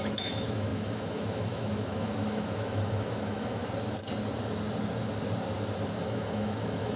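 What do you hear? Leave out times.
A metal spoon clinking several times against a drinking glass while stirring sugar into water.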